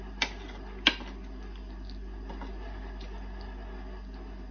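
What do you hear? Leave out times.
Close-up eating sounds: wet clicks and smacks while a person chews lightly salted mackerel picked apart by hand.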